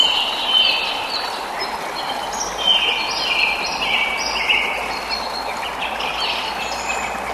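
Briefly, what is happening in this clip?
Small birds chirping and singing, many short calls overlapping, over the steady gentle rush of falling water from a small waterfall.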